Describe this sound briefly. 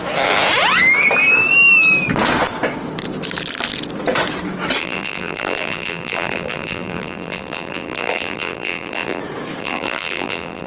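A house's back door opening and shutting.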